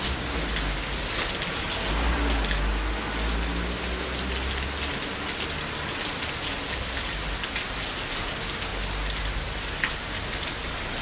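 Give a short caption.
Rain falling and pattering on surfaces, a steady hiss full of fine drop ticks.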